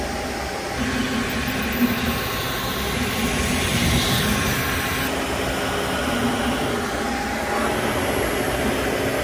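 3D printers running mid-print, an Anycubic Kobra and a Sovol: a steady fan hiss with the faint shifting hum of the stepper motors as the print heads move. The sound changes about a second in and again around five seconds in.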